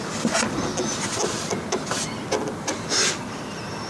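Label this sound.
hand handling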